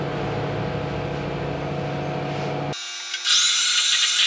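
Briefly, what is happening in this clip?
Milling machine end mill cutting a slot in a metal fly cutter body.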